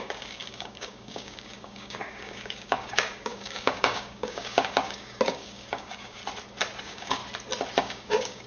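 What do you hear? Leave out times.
Chef's knife on a bamboo cutting board: the flat of the blade pressing and scraping garlic and kosher salt into a paste, with irregular knocks and scrapes.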